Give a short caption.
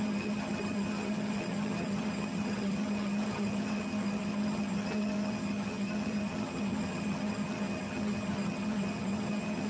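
Electric stand mixer running at a steady speed, its motor giving a constant hum as the whisk beats egg whites and sugar while hot agar syrup is added for zefir.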